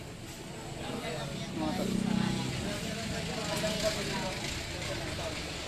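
Indistinct voices of people talking nearby, over a low rumble that swells about two seconds in.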